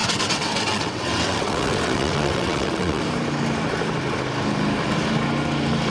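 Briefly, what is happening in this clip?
Holden VY SS Commodore's naturally aspirated LS1 V8 held at high revs during a burnout, its rear tyres spinning in smoke.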